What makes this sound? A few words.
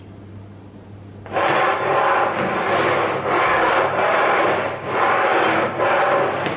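bowl sliding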